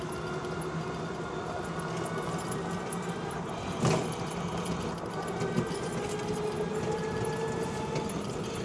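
Electric tricycle riding along a street: steady road and rattle noise with a faint motor whine that drifts slowly in pitch as the speed changes. One sharp knock about four seconds in, and a small click a couple of seconds later.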